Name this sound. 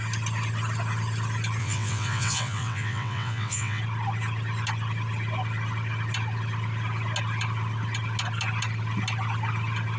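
wrench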